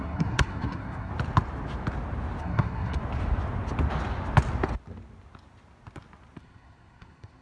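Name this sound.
basketball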